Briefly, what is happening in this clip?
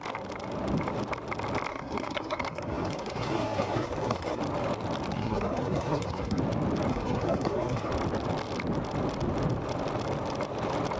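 Bicycle riding along a paved path: wind over the microphone with the rumble and rattle of the tyres and bike, a steady rough noise full of small clicks.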